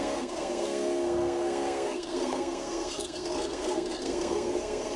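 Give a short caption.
Makita 40-volt cordless drill with a step bit cutting a hole in a sheet-steel wiring trough.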